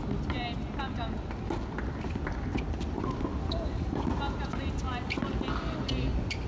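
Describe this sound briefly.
Tennis rally on an outdoor hard court.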